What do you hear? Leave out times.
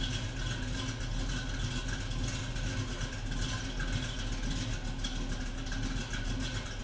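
1968 Camaro engine idling steadily.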